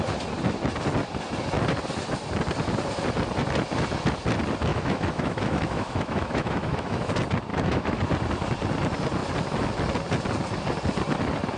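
Wind buffeting the microphone over the steady running noise of a moving passenger train, gusty and uneven.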